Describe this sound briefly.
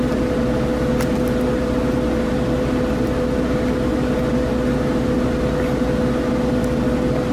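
Steady motor hum with a constant low tone, unchanging throughout, with a few faint ticks here and there.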